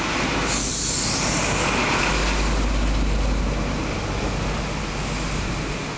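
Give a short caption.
High Speed Train passing close by: Mark 3 coach wheels rolling over the rails.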